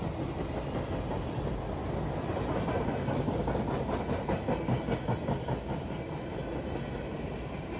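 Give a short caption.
Freight train of empty flatcars rolling past: a steady rumble with rapid clickety-clack of steel wheels over the rail joints. The sound swells and fades several times as the cars' wheel trucks go by.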